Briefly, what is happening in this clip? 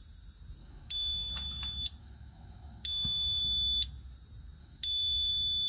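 Rotem RAM Gene-1 radiation meter held against pitchblende uranium ore: first a continuous high buzz.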